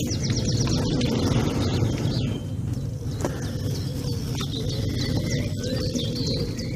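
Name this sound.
bird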